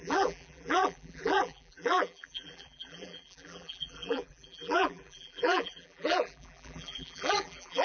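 A dog barking over and over, about two barks a second, each bark rising and then falling in pitch, with a short lull about two and a half seconds in.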